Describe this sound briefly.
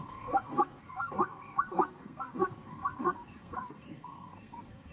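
Plains zebras calling.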